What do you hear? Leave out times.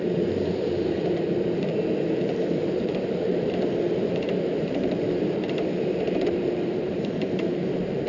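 Electric go-kart motor whining as the kart drives, its pitch rising and falling with speed through the laps.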